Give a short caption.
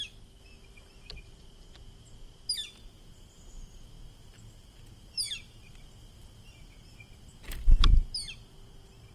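Several wild songbirds calling.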